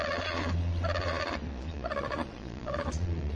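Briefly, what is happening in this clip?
Broody hen making a few short harsh calls.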